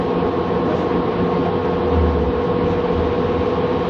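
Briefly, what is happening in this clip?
Steady rumble and hum of a Guadalajara Tren Ligero light rail car running, heard from inside the passenger cabin, with a steady humming tone over the noise.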